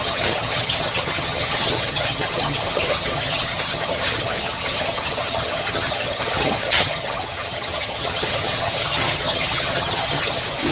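Steady trickle of water from a tiered garden fountain over a low steady hum, with one sharp click about six and a half seconds in.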